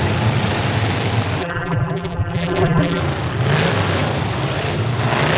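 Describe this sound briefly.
Engines of several demolition-derby stock trucks running loud and revving up and down, with a few sharp hits of trucks ramming each other.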